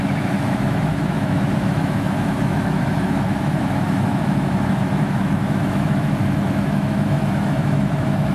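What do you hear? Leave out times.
Vintage Nuffield tractors running steadily under load, each pulling a Dronningborg trailed combine harvester that is threshing as it goes, with the engines and combine machinery blending into one continuous mechanical drone.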